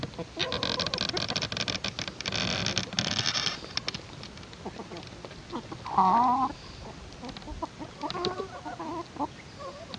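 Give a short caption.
A flock of free-range local hens clucking while they feed.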